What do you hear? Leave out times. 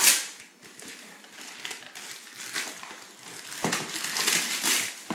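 Gift wrapping paper being ripped and crumpled as a present is unwrapped by hand.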